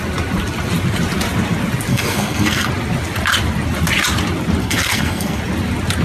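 Hands slapping and splashing in a shallow puddle of wet mud: four short wet splats in the second half, a little under a second apart.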